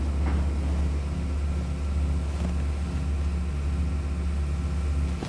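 A steady low mechanical hum that cuts off about five seconds in, with faint soft strokes of a watercolor brush on paper.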